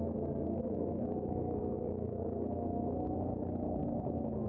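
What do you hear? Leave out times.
Yamaha Grizzly ATV's single-cylinder engine running at low trail speed on a rocky dirt track, its pitch rising and falling gently with the throttle.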